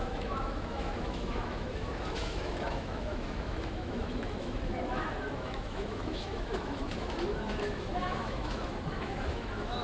cologne, neumarkt, strrassenunterführung, passage
soundmap: köln/ nrw
rolltreppeneinfahrt und gang durch die neumarkt unterführung, passage nachmittags, rolltreppenauffahrt platz mitte
project: social ambiences/ listen to the people - in & outdoor nearfield recordings
1 June